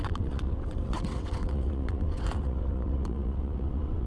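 Handling noise of a dashboard-mounted camera being straightened by hand: a scatter of clicks, taps and rustles, bunched near the start, then a few more about a second in, midway and near the end. Underneath is the steady low road and engine rumble inside a moving car.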